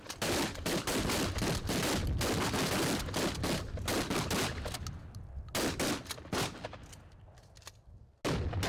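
Rapid, overlapping gunfire from a line of shooters at a firing range, among them a pump-action shotgun firing close by. The shots come thick and near-continuous, thin out about five and a half seconds in and die away, then a fresh loud volley starts near the end.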